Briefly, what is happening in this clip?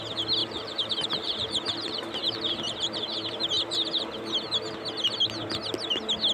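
A brood of Sonali chicks peeping constantly, many high chirps overlapping into one shrill chorus, over a steady low hum with occasional sharp clicks.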